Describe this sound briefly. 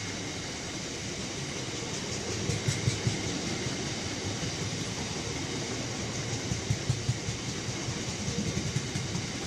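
A Class 66 diesel freight locomotive approaches and runs past.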